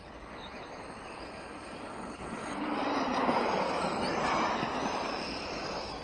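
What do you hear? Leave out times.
Radio-controlled off-road trucks racing on a dirt track.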